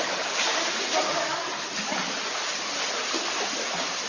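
Indoor swimming pool sound: a steady wash of water sloshing around a swimmer treading water in place, with faint voices in the background.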